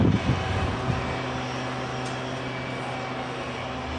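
Steady low hum of an electric train with a few held tones, after a short low rumble in the first second.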